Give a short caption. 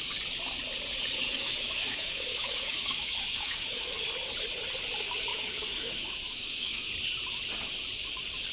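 Milk poured from a plastic packet into a bucket of water, trickling and splashing, in two long pours with a short break between. The milk is being mixed into the drinking water for vaccinating chicks. A steady high insect chirring carries on behind.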